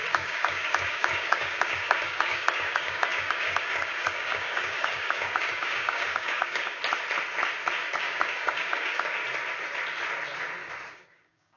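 An audience applauding. One nearby clapper stands out as a steady beat of about four claps a second. The applause dies away near the end.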